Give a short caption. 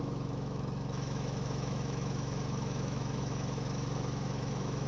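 Single-cylinder Briggs & Stratton lawn mower engine starting on a pull of its newly replaced recoil starter rope.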